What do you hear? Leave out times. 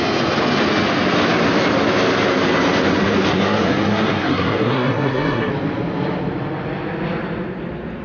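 Twin-engine jet airliner climbing out after takeoff and flying overhead.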